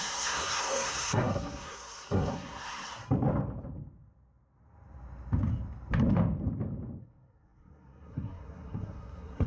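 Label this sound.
power tool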